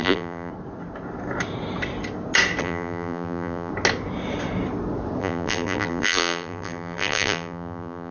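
Sharp mechanical clicks and clacks from an RCA record player's tonearm being lifted off the record and set back on its rest, over a faint steady hum. The loudest clack comes about two thirds of the way in, and a quick few more follow near the end.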